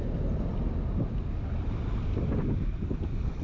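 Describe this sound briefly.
Wind noise on the microphone of a camera riding on a moving bicycle: a steady, loud low rumble.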